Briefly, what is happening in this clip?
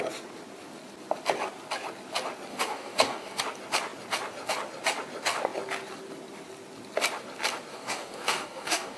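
Chef's knife chopping fresh parsley on a cutting board.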